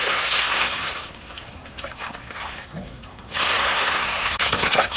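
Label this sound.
water splashing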